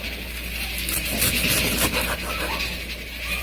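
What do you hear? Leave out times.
A cleaver slicing through a bunch of wild chives (dallae) on a wooden cutting board: irregular crisp cuts through the stalks and knocks of the blade on the board.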